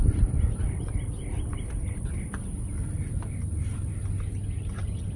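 Small birds chirping in short, repeated calls over a low background rumble, with a steady thin high-pitched whine throughout.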